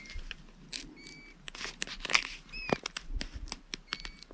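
Crackling and rustling of a plastic map case as the map and compass are handled, in short sharp crinkles. A bird whistles a few short, clear notes in between.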